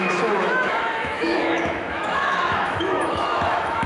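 Indoor basketball arena crowd noise with the thumps of a basketball being dribbled on the hardwood court, the bouncing more frequent in the second half.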